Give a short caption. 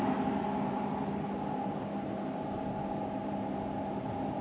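A steady mechanical hum with a few held tones, an engine or motor running.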